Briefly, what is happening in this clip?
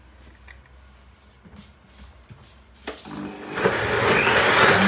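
High-speed countertop blender blending a thick pistachio dressing thinned with coconut water kefir.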